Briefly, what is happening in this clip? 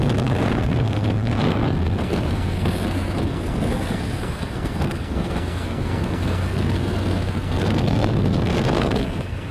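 Motorcycle engine running steadily while under way, with wind rushing over the microphone.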